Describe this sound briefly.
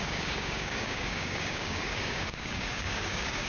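Heavy rain falling on a flooded road, a steady, even hiss.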